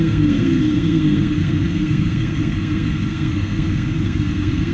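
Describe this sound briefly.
Several motorcycle engines idling together, a steady low rumble.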